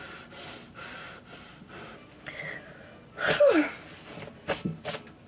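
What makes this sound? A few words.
breathing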